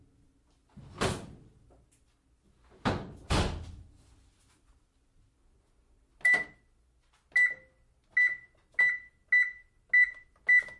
Putting a metal sheet in the oven (and then pulling it out). Oven door opens and closes, then some buttons on the oven are pressed.